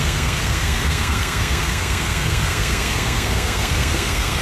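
Steady rushing noise with a low rumble underneath, even throughout and without distinct events.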